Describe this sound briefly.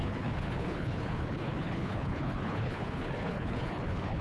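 Steady, full rushing of a cascading waterfall pouring over boulders.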